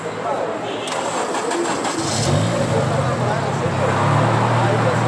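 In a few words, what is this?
car engine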